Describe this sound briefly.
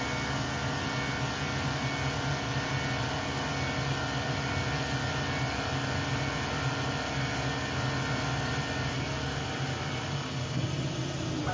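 Precision Matthews PM-25MV benchtop mill, CNC-converted, running its program and milling an aluminium block with an end mill: a steady motor whir and hum.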